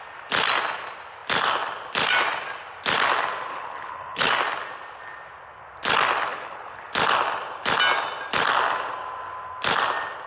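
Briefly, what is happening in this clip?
Smith & Wesson M&P 15-22 pistol firing .22 LR rounds semi-automatically, about fifteen shots at a slow, uneven pace, each echoing and dying away. A brief ringing tone follows several of the shots.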